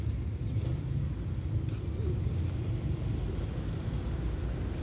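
Steady low rumble of ambient background noise, without a distinct event.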